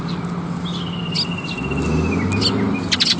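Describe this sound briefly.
Eurasian tree sparrows chirping: scattered short, sharp chirps, a few louder ones in quick clusters.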